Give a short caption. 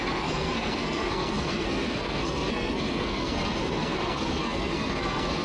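Passenger train coaches rolling past, a steady rumble of steel wheels on the rails.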